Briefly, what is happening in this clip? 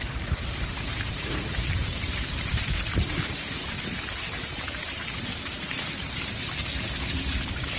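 Splash pad ground jets spraying water that patters onto wet paving stones, a steady hiss.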